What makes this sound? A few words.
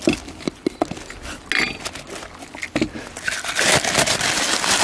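plastic bag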